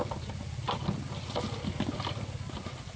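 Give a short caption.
An empty plastic water bottle and its screw cap being handled and set down on a plastic tablecloth: a few irregular light knocks and crinkles, over a steady low hum.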